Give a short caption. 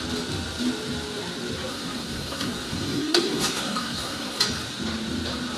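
Rice sizzling on a teppanyaki steel griddle while metal spatulas stir, scrape and tap against the hot plate, making sharp clicks scattered through a steady hiss.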